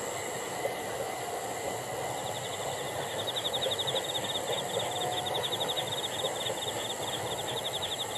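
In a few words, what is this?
cricket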